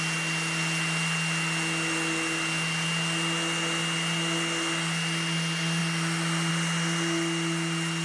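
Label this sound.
orbital sander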